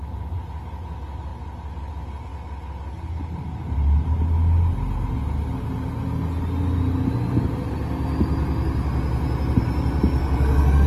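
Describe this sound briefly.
KiHa 40 diesel railcar rattling in with rapid, uneven knocks from its wheels and running gear.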